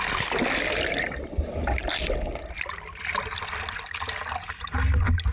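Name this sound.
water splash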